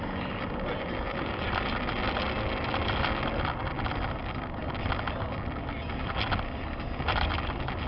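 Steady vehicle road noise with a low rumble, broken by scattered sharp knocks and clicks.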